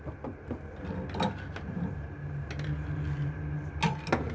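Scattered clicks and knocks of a plumbing pipe fitting being handled and fed into place from below a workbench, over a steady low hum.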